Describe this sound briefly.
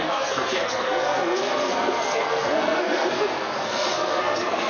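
Chatter of several people's voices.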